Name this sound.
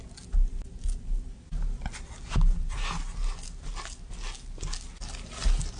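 dough mixing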